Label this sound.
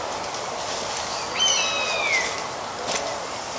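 bird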